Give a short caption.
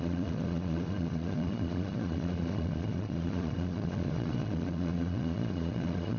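Steady cabin noise of an Embraer ERJ-135 regional jet in the climb: the rush of airflow and the hum of its turbofan engines heard from inside the cabin, with a faint high whine held steady.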